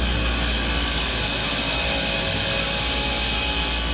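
Bench grinder running with a wire wheel while a steel engine valve is pressed against it, a steady, bright scratchy hiss over the motor's low hum as the wire brush scours carbon sludge off the valve. The scratching grows louder just as the valve meets the wheel.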